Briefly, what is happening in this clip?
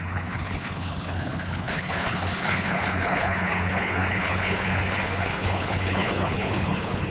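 Kubota DC-70G combine harvester's diesel engine running steadily with a low, even hum.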